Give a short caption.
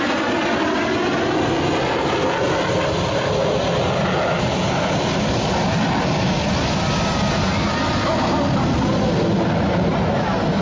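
Su-30MKM's AL-31FP turbofan engines running up on the ground during engine start.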